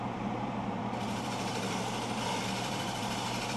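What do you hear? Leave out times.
A turning tool cuts the outside of a spinning black walnut bowl on a midi wood lathe, giving a loud, rough, rapidly pulsing cutting noise over the lathe's steady hum.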